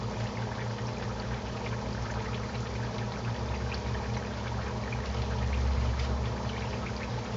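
Potato chunks deep-frying in a skillet of hot oil: a steady bubbling sizzle with many fine crackles.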